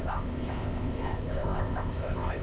neoscenes: Gate 47, Sky Harbor Airport